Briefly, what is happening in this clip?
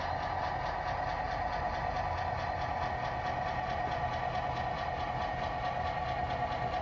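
Model railroad diesel locomotive running with a steady, unbroken engine sound as it shoves boxcars slowly along a siding.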